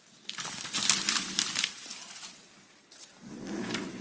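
Dry fallen branches and twigs cracking and crunching underfoot as someone walks through deadwood slash, with a dense run of snaps about a second in and a few more near the end. A low, wavering pitched call begins near the end.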